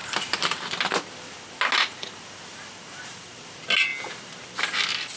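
Tools and parts being handled on a wooden workbench: a few light clicks and knocks, with one sharper metallic clink about three and a half seconds in that rings briefly.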